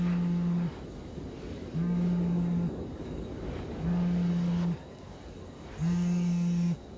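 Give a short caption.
A mobile phone vibrating with an incoming call.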